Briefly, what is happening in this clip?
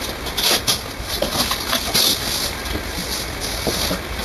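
Cardboard flaps of a printer's shipping box being pulled open by hand: several short scrapes and rustles of cardboard rubbing on cardboard.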